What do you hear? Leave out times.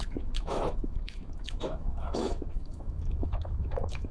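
Close-miked eating of instant noodles: noodles slurped up in several loud, hissing pulls, with wet chewing and smacking clicks in between.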